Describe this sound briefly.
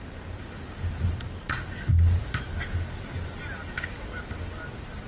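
A hand striking a beach volleyball with a sharp smack.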